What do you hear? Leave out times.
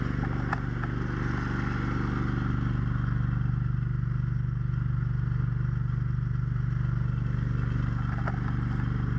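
Brush truck's fire pump and its engine running steadily while pumping, a loud, unchanging drone. A few faint clicks and clatters come over it.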